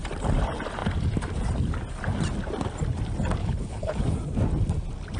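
Wind buffeting the microphone over sea water slapping against a small boat's hull, with a few short splashes as a hooked fish thrashes at the surface.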